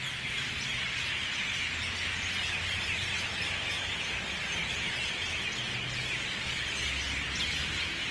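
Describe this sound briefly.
Dawn chorus of a large flock of mynas at their roost trees, many birds calling at once in a dense, unbroken chatter.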